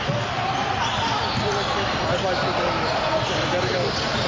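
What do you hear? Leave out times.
Indoor basketball game sound: a basketball bouncing on the hardwood court amid a steady chatter of crowd and player voices echoing in a large gym.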